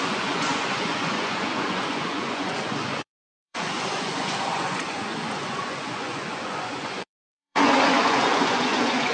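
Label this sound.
ambient noise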